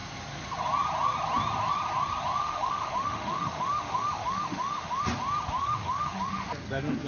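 A vehicle siren sounding in a fast yelp, about three quick up-and-down sweeps a second. It starts about a second in and stops shortly before the end.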